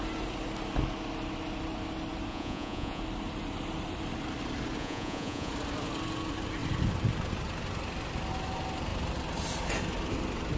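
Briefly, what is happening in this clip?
A fire engine's diesel engine running as it pulls up close, over road noise.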